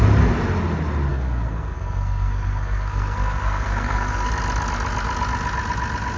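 Perkins 6354 six-cylinder diesel running on its first sustained start after sitting more than 20 years. The revs drop in the first half second and it settles to a steady, smooth idle, running like a Swiss watch.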